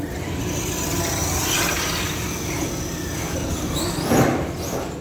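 Radio-controlled monster trucks racing: their motors whine, rising and falling in pitch with the throttle, with a louder burst of noise about four seconds in.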